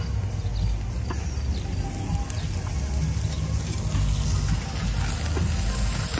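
Outdoor background ambience: a low steady rumble with a faint, even high hiss like insects chirring, and a few faint clicks.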